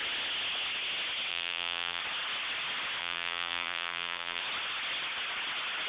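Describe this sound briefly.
Hail coming down hard.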